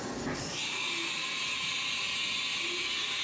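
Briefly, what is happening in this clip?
Haas TM-1P CNC mill running with a steady mechanical hum made of several held tones, and a few short high beeps from its control keypad.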